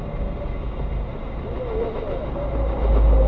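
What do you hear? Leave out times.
Low steady rumble inside a car's cabin, its engine idling while the car stands in traffic.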